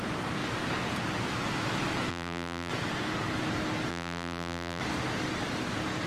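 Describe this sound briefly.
Steady rushing noise of surf and wind at the shore, even and unbroken.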